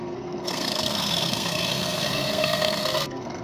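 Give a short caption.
Gouge cutting the inside of a spinning walnut bowl on a wood lathe: a steady rough scraping with shavings flying off.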